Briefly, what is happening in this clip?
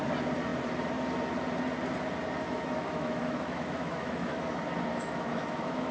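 Steady mechanical hum from a running machine: several steady tones over a low hiss, unchanging in level.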